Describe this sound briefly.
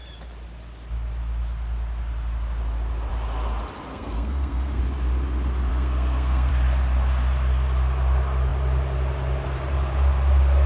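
Heavy truck's diesel engine approaching, growing steadily louder.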